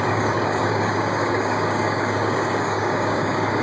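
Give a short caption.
Car engine idling steadily: a constant low hum under an even hiss.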